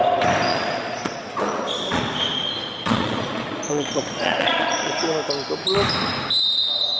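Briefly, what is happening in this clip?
Basketball bouncing on a hardwood gym floor during play, with voices calling out over it. It echoes in a large hall.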